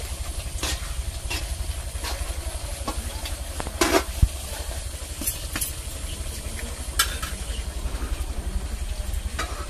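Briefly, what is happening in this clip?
Chicken curry being stirred in a metal kadai over a wood fire.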